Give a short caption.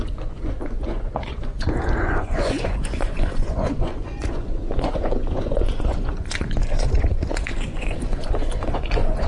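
Close-miked eating sounds of beef offal curry and rice eaten by hand: wet chewing and lip smacking with many irregular crisp clicks and crunches, over a steady low hum.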